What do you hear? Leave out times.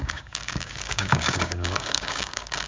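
Thin clear plastic bags crinkling and rustling in the hand in quick, irregular crackles, as phone accessories still sealed in plastic are handled.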